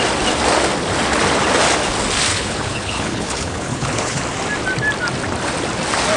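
Water rushing and sloshing around a moving boat's hull, with wind buffeting the microphone in repeated gusts. A few faint short chirps come through, near the start and again around the middle.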